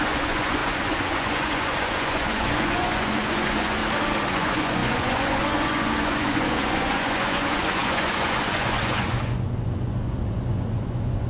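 A fast, shallow river rushing over a stony bed, a steady noise of running water. About nine and a half seconds in it cuts off sharply and gives way to the quieter, steady low hum of a car driving.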